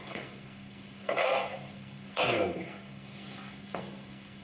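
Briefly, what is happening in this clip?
Knife cutting tomatoes into quarters: a series of short, separate knocks and clinks of the blade against the surface beneath, over a steady low hum.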